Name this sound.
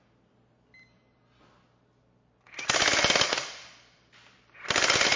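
impact wrench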